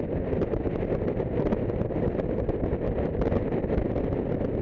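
Steady wind rush buffeting the microphone on a moving motorcycle, with engine and road noise beneath it and light crackles throughout.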